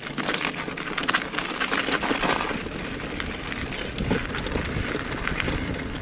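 Tyres of an Onyx RCR electric moped rolling over packed snow and ice, with a continuous crackling crunch over a low rumble that builds toward the end.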